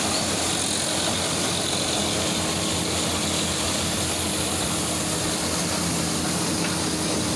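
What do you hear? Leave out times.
Swaraj 855 tractor and Vikas 315 combine harvester running steadily, a loud diesel engine and machinery drone.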